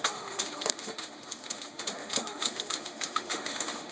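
Shiba Inu puppy scratching and scrabbling inside a wire cage: irregular clicks and rattles, louder about a quarter second and a second in.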